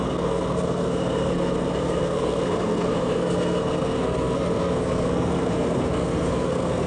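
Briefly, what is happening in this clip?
Single-engine light aircraft's engine and propeller droning steadily, heard from inside the cabin.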